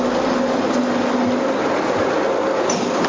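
Steady, even rumble and hiss of running machinery with a low steady hum, like vehicle or aircraft noise.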